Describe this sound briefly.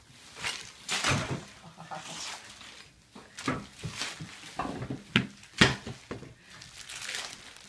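Small foil-and-plastic packets and wrappers crinkling and rustling in irregular handfuls as they are dropped and piled onto a person lying on the floor.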